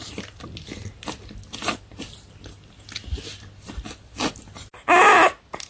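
French bulldog puppy suckling milk from a feeding bottle: quick, irregular wet sucking and smacking clicks. Near the end there is a short, louder burst.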